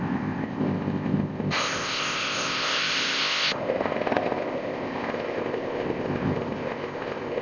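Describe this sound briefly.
Military helicopters, Mi-8 and Mi-24 types, with their turbine engines and rotors running in a string of separate clips.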